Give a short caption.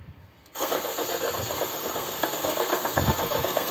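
Corded electric drill running a long wood auger bit through a disc of resinous fatwood, a steady motor whine with cutting noise. The motor pitch sags a little under load late on.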